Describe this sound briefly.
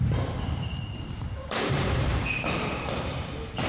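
Badminton doubles rally: rackets strike the shuttlecock sharply several times.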